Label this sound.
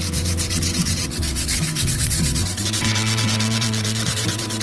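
sandpaper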